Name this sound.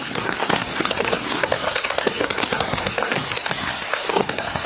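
rain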